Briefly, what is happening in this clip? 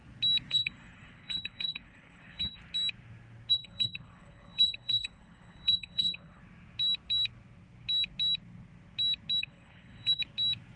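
Drone remote controller beeping its Return-to-Home warning.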